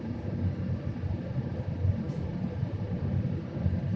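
Steady low rumble of a commercial kitchen's exhaust hood fan and gas burners running, with a brief faint hiss about two seconds in.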